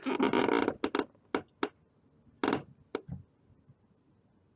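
Computer-desk clicks and knocks from operating the mouse: a quick, loud cluster in the first second, then a few single sharp clicks and one short burst about two and a half seconds in.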